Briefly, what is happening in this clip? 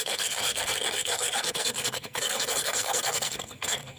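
A rusty steel chaff-cutter blade being scrubbed rapidly by hand with an abrasive to take off the rust: a dense, scratchy rasping of quick back-and-forth strokes.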